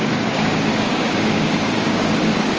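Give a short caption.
Detroit Diesel 8V-53 two-stroke V8 diesel running steadily, heard as an even rushing noise with a faint low hum underneath. Air is hissing from the exhaust, which the owner puts down to compression escaping past a broken valve.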